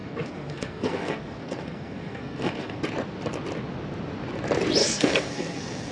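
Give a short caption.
Steady wind and sea noise on an open pier.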